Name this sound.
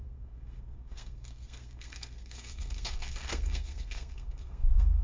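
card pack wrapper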